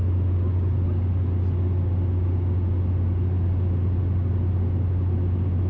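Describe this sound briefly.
Steady cabin drone of a Bombardier Dash 8 Q400: a loud, deep, unchanging hum from its Pratt & Whitney PW150A turboprops and six-bladed propellers, with an even rush of noise above it.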